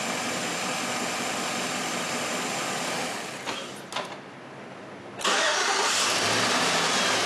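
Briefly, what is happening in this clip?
2010 Chevrolet Silverado 1500's 5.3-litre V8 idling steadily.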